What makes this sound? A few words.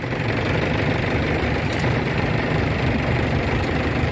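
excavator engine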